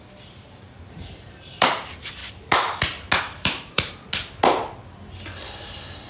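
Sharp smacks from a person's hands: a single one, then a quick run of seven at about three a second, stopping about halfway through.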